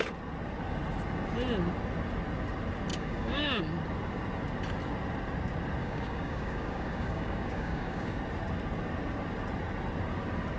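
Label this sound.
car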